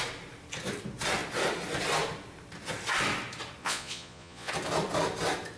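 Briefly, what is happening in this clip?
Knife cutting and ripping through a painted canvas, a run of irregular rasping strokes.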